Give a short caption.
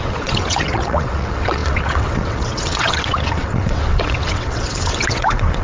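Canoe paddling: a laminated wooden paddle dipping and pulling through river water, with small splashes and drips off the blade, over a steady low rumble.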